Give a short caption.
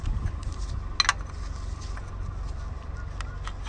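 Two sharp metallic clinks of an open-end wrench on a diesel fuel line fitting as it is snugged tight, over a steady low rumble.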